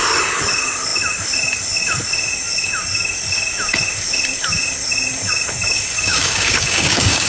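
A rainforest insect chorus: several steady high-pitched whines with a slight pulse, and a short upward chirp repeating about every second. There is a single sharp click about three and a half seconds in, and brief rustles near the end.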